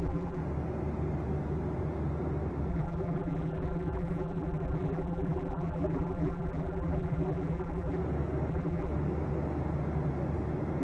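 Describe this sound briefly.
Steady low drone and rush of an airliner's cabin noise in cruising flight.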